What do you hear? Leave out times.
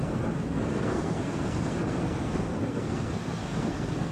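Fireboat's engines running steadily as it moves along the river, with wind buffeting the microphone.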